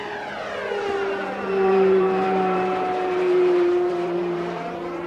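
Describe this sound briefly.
Electric RC P-47 Thunderbolt warbird on a 6S battery with a 12x8 propeller flying past, its motor and propeller whining.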